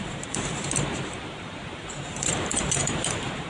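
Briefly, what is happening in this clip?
Double-pointed knitting needles clicking and tapping against each other as stitches are worked on a set of five needles. The clicks come in a few short clusters.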